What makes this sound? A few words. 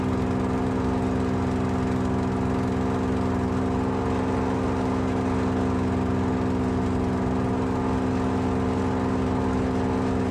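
wood chipper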